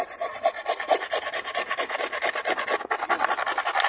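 A small hand file scraping the hard plastic of a car air filter box in quick, even back-and-forth strokes, with one short break about three seconds in.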